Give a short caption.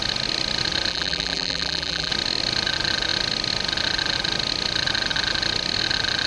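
1992 JVC JDE2042M10-1 40 MB 2.5-inch IDE hard drive, its head actuator seeking back and forth in the sweeping patterns of the hdmotion program. The seek chatter swells and fades in a regular rhythm that speeds up and grows quieter.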